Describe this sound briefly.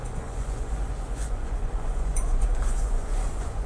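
Double-decker bus's diesel engine idling, heard from inside the upper deck as a steady low rumble, with a few sharp clicks of cabin rattle.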